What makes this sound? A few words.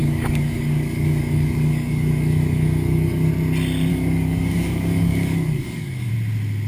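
boat engine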